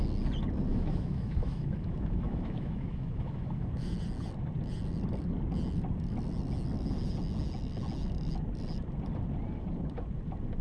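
Outboard motor running steadily at trolling speed, a low even rumble, with wind buffeting the microphone.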